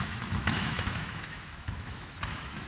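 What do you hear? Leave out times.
Basketball being dribbled on a wooden gym floor.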